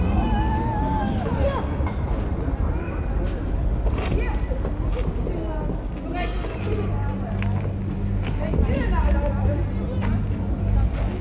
berlin, mengerzeile: bolzplatz
football world championship 2010, kids playing football in a sandlot
the city, the country & me: july 3, 2010